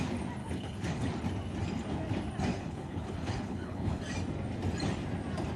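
Kiddie ride train with frog-shaped cars running round its track: a steady low rumble, with a clack about once a second from the wheels on the rails.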